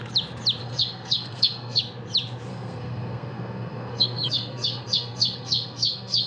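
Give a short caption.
Five-day-old chicks peeping.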